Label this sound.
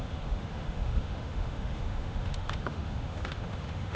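crimping tool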